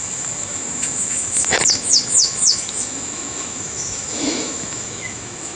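A steady, high-pitched insect trill runs throughout. About one and a half seconds in, a bird gives a quick run of four falling whistled notes, just after a single sharp click.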